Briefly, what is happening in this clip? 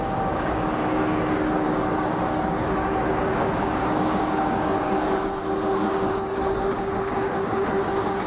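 Volumetric concrete mixer running, its auger churning rock, sand, cement and water into wet concrete that slides down the chute: a loud, steady mechanical rattle and churn with a few steady whining tones over it.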